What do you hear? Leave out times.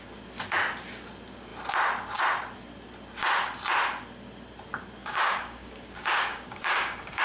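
Chef's knife chopping carrots on a wooden cutting board.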